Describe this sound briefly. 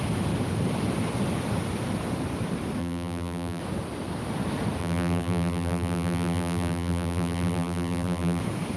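Storm surf breaking and washing up a shingle beach.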